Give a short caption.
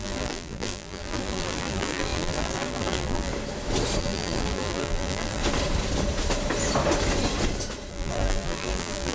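SuperVia commuter train running at speed, heard from an open window: a steady rumble of wheels on rail with frequent clacks.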